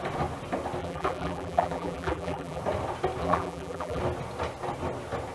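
Miele W1 front-loading washing machine tumbling wet laundry in its drum during the wash phase, with laundry flopping and water sloshing in a loose rhythm over a steady motor hum. The drum stops right at the end.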